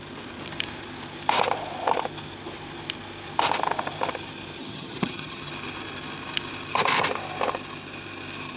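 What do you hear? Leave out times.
Irregular short rustles, scrapes and clicks, about a dozen spread unevenly, over a faint steady low hum.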